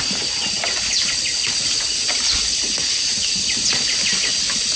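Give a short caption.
Steady high insect chorus.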